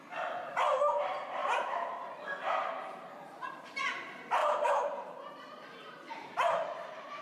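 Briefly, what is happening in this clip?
Small dog barking and yipping over and over in short, sharp barks, excited barking while running an agility course.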